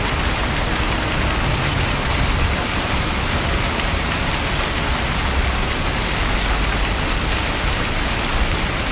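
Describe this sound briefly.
Fountain water falling and splashing steadily, an even hiss of water with no breaks or changes.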